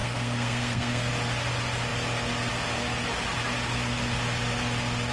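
A machine running steadily in the room, like a fan: a low hum with an even hiss that does not change. A faint click comes about a second in.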